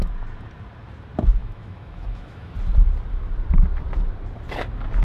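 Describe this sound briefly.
Handling noise from a camera being picked up and carried: heavy low rumbling thumps on the microphone in several surges, with a few sharp clicks and knocks.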